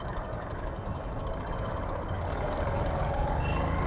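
Road traffic noise with a motorcycle engine slowly growing louder as it approaches.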